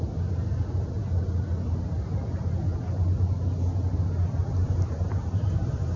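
Steady low rumble of outdoor background noise, with a faint tick about five seconds in.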